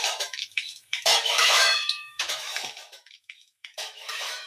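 Hot coconut oil with mustard seeds sizzling and spattering in an iron wok, in about four uneven swells that die down near the end.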